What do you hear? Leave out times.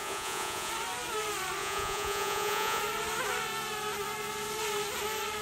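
DJI Mavic Air quadcopter's propellers whining faintly as it hovers and manoeuvres overhead, the pitch wavering up and down.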